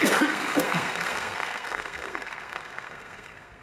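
Audience applauding, fading out over about three seconds.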